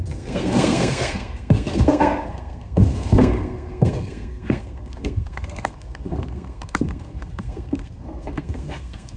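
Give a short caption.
Cardboard boxes being carried, set down and stacked.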